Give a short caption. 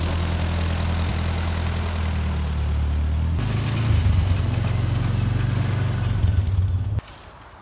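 Compact tractor engine running steadily, its level and pitch jumping abruptly several times.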